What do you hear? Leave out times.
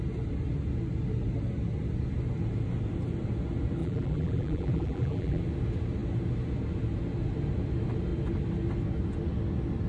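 Airliner cabin noise during landing.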